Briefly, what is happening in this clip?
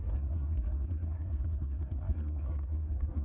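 Steady, loud low rumble of wind buffeting an action camera's microphone at downhill speed on a bicycle descent.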